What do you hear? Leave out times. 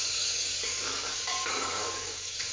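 Onions and tomatoes sizzling in hot oil in an aluminium pressure cooker while a metal spoon stirs them, scraping and knocking against the pot's side in irregular, briefly ringing clinks.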